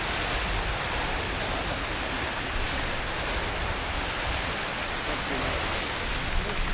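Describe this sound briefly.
Castle Geyser erupting in its water phase: a steady, dense rushing of the water column and steam from its cone.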